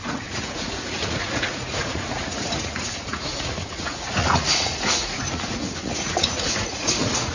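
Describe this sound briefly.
A litter of French bulldog puppies scrambling around their mother on pen bedding: irregular paw scratching and rustling, with a few brief puppy whimpers.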